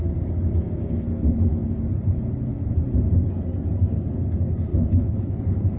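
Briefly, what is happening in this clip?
Steady low rumble of a moving tram heard from inside the car, its wheels running on the rails, with faint humming tones that come and go.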